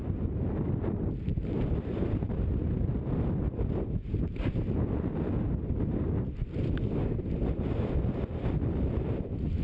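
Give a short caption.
Strong wind buffeting the camera's microphone during a mountain white-out.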